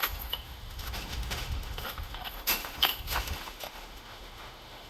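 Metal clinking and rattling from a chain-link gate's latch and chain being worked open by hand, in scattered sharp clicks, with a cluster about three seconds in.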